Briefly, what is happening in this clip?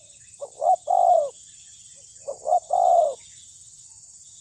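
Spotted dove cooing.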